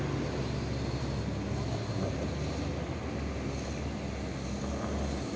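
Large coach bus's diesel engine running under load as it climbs a rough dirt slope and passes close by: a steady low rumble mixed with wind and road noise.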